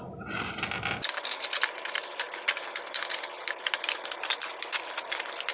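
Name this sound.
plastic bottle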